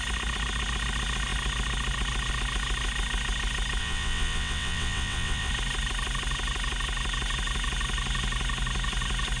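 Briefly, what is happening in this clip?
Lapine Titan 3532 hard drive seeking non-stop during a seek test: its band-driven stepper actuator chatters in a rapid, even stream of steps as the heads swing back and forth, over the steady sound of the 3600 RPM spindle.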